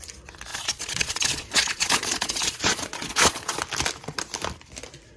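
A Topps Heritage baseball card pack's wrapper being torn open and crinkled by hand. It makes a dense run of sharp crackles that starts just after the beginning and dies away near the end.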